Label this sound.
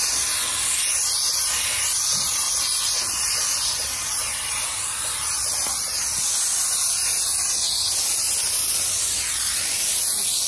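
aerosol spray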